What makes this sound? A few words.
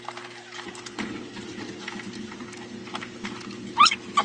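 squeak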